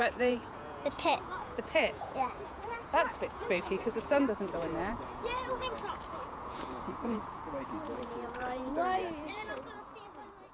Efford Walk Two: Elephants graveyard is spooky - Elephants graveyard is spooky
UK, 24 September 2010, 16:56